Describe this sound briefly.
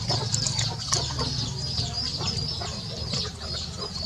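Chickens clucking over a steady high-pitched chirring.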